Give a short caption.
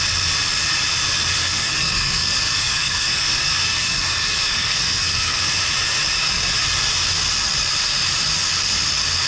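Handheld angle grinder running at full speed with a steady high whine.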